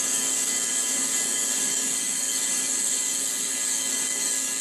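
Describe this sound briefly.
AC TIG welding arc on aluminum, set to 120 Hz and about 80 amps on a foot pedal, buzzing steadily with a high hiss as a bead is run.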